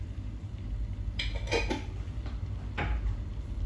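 Kitchen utensils clinking and clattering: a short cluster of clinks with a little ringing about one and a half seconds in, and one more clink near three seconds, over a low steady hum.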